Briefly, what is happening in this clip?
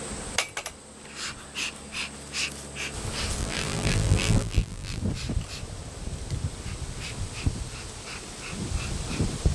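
Honey bees buzzing around open hives and a feed pail, a steady hum.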